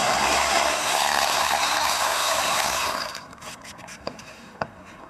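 Power driver spinning a T20 Torx socket on a long extension to back out a bolt: it spins up at once, runs steadily for about three seconds, then stops, followed by a few light clicks.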